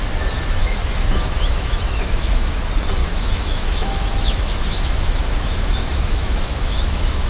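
Outdoor ambience from an eagle nest camera's microphone: a steady hiss with a low rumble, and faint distant small birds chirping a few times in the middle.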